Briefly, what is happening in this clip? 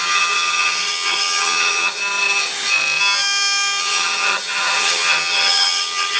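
Mini CNC router spindle running with a steady whine as its engraving bit cuts into a rod of red material turning on the rotary axis, carving it into beads. The cutting noise wavers as the bit moves, with a few brief dips.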